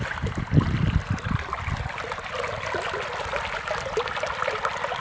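Shallow water of a small irrigation ditch running and trickling steadily over mud and stones, with a few low rumbles in the first couple of seconds.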